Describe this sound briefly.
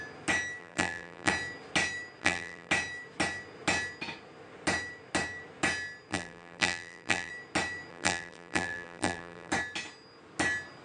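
Hand hammer forging a red-hot steel kitchen-knife blade on an anvil.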